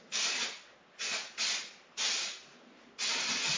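Aerosol can of Four Connect spray adhesive hissing in a series of short bursts, about six, the last one about a second long, as glue is sprayed onto felt pieces in an even coat.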